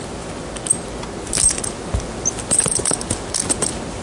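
Small metal clasp and chain on a bag jingling and clinking in several short clusters as a kitten paws and noses at it.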